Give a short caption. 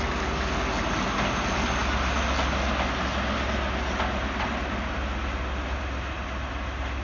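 East Midlands Railway High Speed Train departing.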